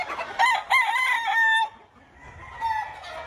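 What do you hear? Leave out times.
Gamecock roosters crowing.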